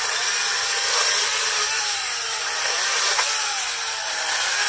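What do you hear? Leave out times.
Atlas 40V cordless electric chainsaw cutting through a conifer's trunk and limbs. Its motor whine rises and falls in pitch as it revs up in thicker wood, where the battery senses the load and gives it more power.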